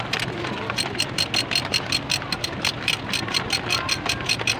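Ratchet wrench clicking in a fast, even run, about five clicks a second, as it turns the bolts of an engine's rocker arm assembly on the cylinder head.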